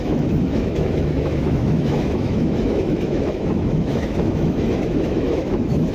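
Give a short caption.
A Bangladesh Railway passenger train passing close by.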